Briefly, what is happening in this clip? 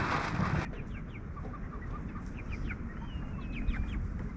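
A rooster crowing.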